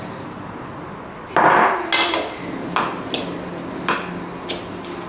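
A fork knocking and scraping against a mixing bowl while salad is tossed: about six or seven separate clatters, the loudest a little under one and a half seconds in.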